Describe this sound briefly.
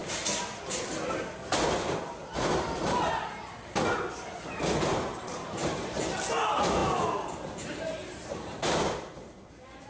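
Wrestling ring action.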